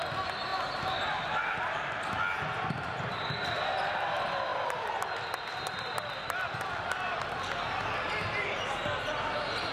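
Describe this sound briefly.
Live gym sound of a basketball game: steady indistinct chatter from players and spectators, a basketball dribbling on the hardwood court, and short high squeaks scattered throughout, typical of sneakers on the court.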